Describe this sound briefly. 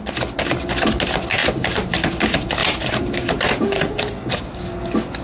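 Tarot deck being shuffled by hand: a rapid, irregular run of clicks and slaps as the cards are pushed from hand to hand.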